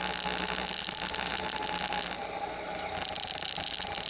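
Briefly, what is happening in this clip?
Rental go-kart's small engine running at speed on a kart track, heard from a camera on the kart's nose, its note rising and falling a little through the corners.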